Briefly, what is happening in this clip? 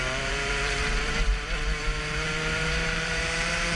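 Racing kart engine under hard acceleration, recorded onboard.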